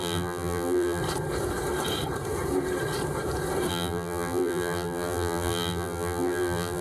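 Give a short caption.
Bosch dishwasher in its rinse stage, heard from inside the tub: the pump running steadily while water sprays over the racks and dishes.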